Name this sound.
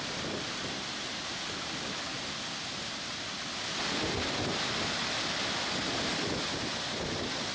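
dam spillway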